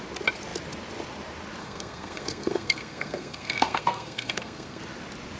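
Aluminium pan of crab and water heating over a wood fire: scattered small crackles and light metallic clinks, with a busier cluster about three and a half seconds in.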